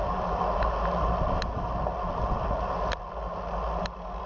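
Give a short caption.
Wind buffeting the microphone of a camera mounted on a moving road bicycle, over a steady hum of tyres rolling on asphalt. A few sharp clicks break through now and then, and the rumble dips in level several times.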